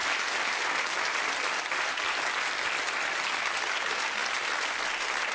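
Studio audience applause: many hands clapping at once, steady and loud throughout.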